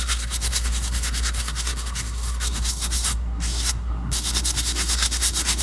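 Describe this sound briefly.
Nail brush with stiff bristles scrubbing fingernails coated in whitening paste, a quick back-and-forth scratching that goes on with a few short pauses. Underneath, a faint wailing tone slowly rises and falls.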